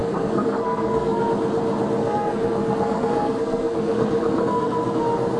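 Double-axis wood CNC lathe running: a steady machine noise with a strong steady hum, and short whines that come and go and step up and down in pitch.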